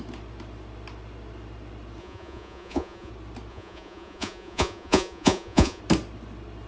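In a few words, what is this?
hammer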